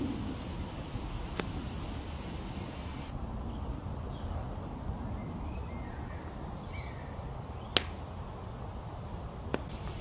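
Woodland ambience: a steady outdoor hush with short, high bird calls a few times, and a few sharp pops from the wood campfire, the loudest about seven and a half seconds in.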